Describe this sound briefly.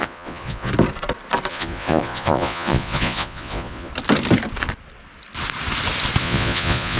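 Wooden poles of a bushcraft shelter frame being knocked and pulled apart: a string of sharp, uneven knocks and cracks.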